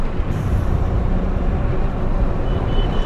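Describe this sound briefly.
Wind rush and road and engine noise on a moving motorcycle, heard as a steady low rumble through a helmet-mounted camera's microphone.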